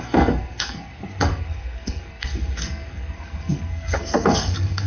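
Several scattered knocks and clicks over a steady low hum. The loudest comes about a third of a second in, and another strong one about four and a half seconds in.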